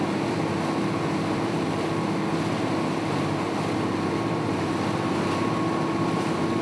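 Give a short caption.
A boat under way: its engine running with a steady drone and hum over the rush of water from the wake.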